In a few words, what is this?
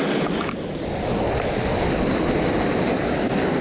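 river rapids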